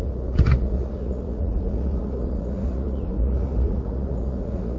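A sharp knock right at the start and a second, fainter knock about half a second later, then a steady low outdoor rumble.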